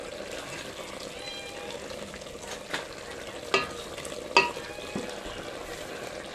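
Wooden spoon stirring chicken curry with potatoes and carrots as it simmers in an aluminium pot, under a steady hiss. The spoon knocks sharply against the pot four times, from about two and a half seconds in to just past five.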